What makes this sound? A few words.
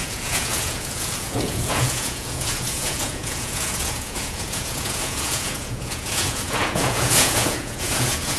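plastic bag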